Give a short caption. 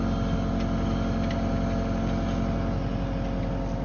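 Tractor engine running steadily under load, powering a Grab N Drive GD30S hydraulic post driver as it drives a vineyard post into the ground.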